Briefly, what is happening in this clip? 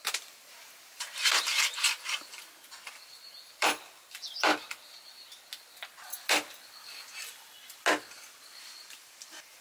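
Food preparation.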